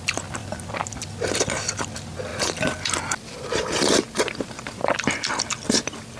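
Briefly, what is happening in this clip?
Close-up eating sounds of a person slurping and chewing luosifen rice noodles in broth: a few short slurps.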